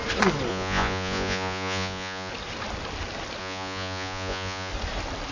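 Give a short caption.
Steady trickling, rushing water from a terraced stone fountain with water bowls on its steps.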